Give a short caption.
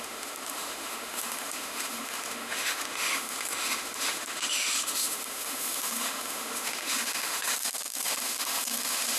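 Food sizzling in a pan while it is stirred, with scrapes and clinks of a utensil against the pan.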